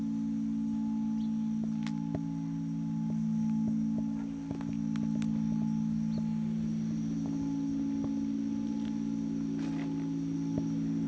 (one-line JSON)
{"title": "water tank, near Parque Cultural de Valparaíso, Chile - sonic activation of a water tank", "date": "2014-12-04 14:09:00", "description": "sonic activation of responding frequencies and resonances in an old water tank during a workshop at Tsonami Festival 2014", "latitude": "-33.05", "longitude": "-71.63", "altitude": "51", "timezone": "America/Santiago"}